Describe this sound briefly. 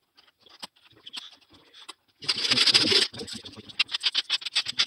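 500-yen coins clinking and clicking as they are handled, counted and set down in rows and stacks on a wooden table, with three louder spells of clattering spread through.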